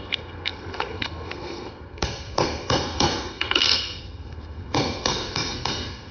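Hammer striking a small setting punch to set a twist-lock fastener onto its backing disc: a few light taps, then two runs of sharp strikes about three a second, a couple of them ringing with a short metallic ping.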